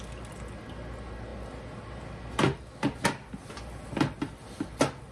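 Pot roast juice poured from a pot through a fine-mesh strainer into a saucepan: a steady pouring splash for about three seconds, then a handful of sharp knocks and clinks.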